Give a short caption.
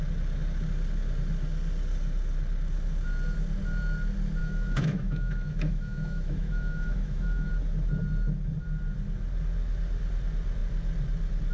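Komatsu PC70 mini excavator's diesel engine running steadily under travel.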